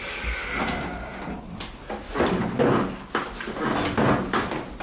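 Irregular knocks and clatter of household objects being handled, like a drawer or cupboard, with a short creak at the start and two sharper knocks partway through.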